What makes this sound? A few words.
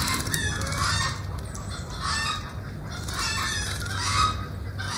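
bird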